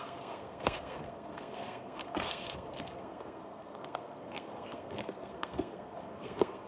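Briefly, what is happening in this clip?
A jelly pocket's wrapper being opened and handled: scattered crinkles and sharp clicks.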